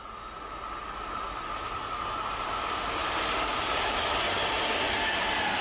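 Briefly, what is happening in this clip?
Freight train hauled by a BB 27000-class electric locomotive drawing near, its running noise growing steadily louder, with a thin steady whine over it.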